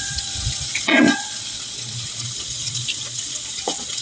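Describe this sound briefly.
Wooden spoon stirring pilau in a large metal cooking pot, with scrapes and knocks of the spoon against the pot.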